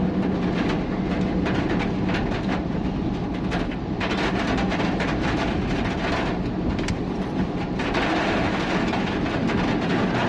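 Rain and wind on a city road with traffic: a steady rush of rain and tyre noise over a low rumble, with many sharp taps of drops striking close by. The rush grows fuller about eight seconds in.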